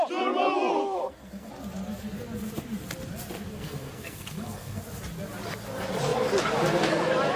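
A group of men shouting a chant in unison, cut off about half a second in, followed by the murmur of an outdoor crowd with scattered talk that grows louder near the end.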